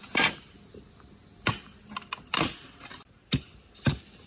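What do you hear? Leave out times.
Scattered sharp clicks and knocks of hard objects being handled.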